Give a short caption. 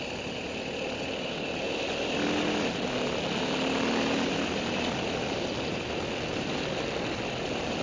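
Off-road motorcycle engine running while riding a dirt track, mixed with steady wind noise on the helmet camera.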